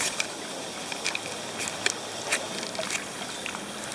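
Shallow pond water sloshing and trickling, with scattered small sharp clicks.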